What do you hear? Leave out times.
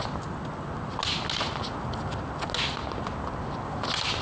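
Wooden practice rapiers knocking together during sparring.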